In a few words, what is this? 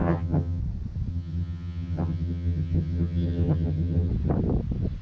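wind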